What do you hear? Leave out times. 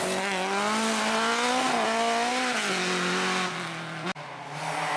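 Rally cars at speed on a forest stage, one after another, engines revving hard and rising and falling in pitch through the gears. The sound changes abruptly a few times as one car gives way to the next.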